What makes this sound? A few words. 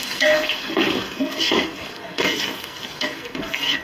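stirring spoon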